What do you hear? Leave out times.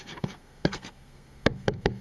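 Metal rod tapping and poking against a clear plastic cup as it works congealed HVAC stop-leak sealant.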